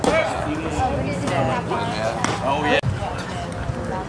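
A pitched baseball smacking into the catcher's leather mitt about a quarter second in: one sharp pop, the loudest sound here, with people's voices talking around it.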